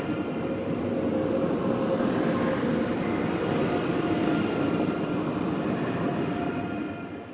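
An ICE high-speed electric train passing close by as it pulls out of the station: a steady rumble of wheels on the rails with a few steady whining tones over it. The sound drops away near the end as the last car goes past.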